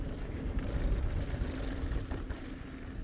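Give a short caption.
Mountain bike riding down a dirt bike-park trail: continuous tyre noise on dirt with a low rumble, and frequent clattering knocks and rattles from the bike over bumps.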